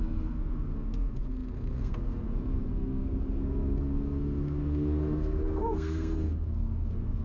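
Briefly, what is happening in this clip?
Toyota GR86's 2.4-litre flat-four engine pulling under acceleration: the revs ease off.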